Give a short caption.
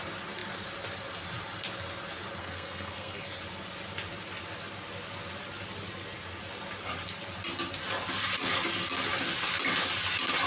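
Sliced onions frying in oil in a kadai with a steady sizzle.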